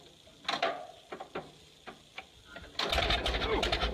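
1929 McCormick-Deering tractor engine being hand-cranked: a few separate knocks and clicks as the crank is pulled over, then about three seconds in the engine catches and starts running with rapid firing.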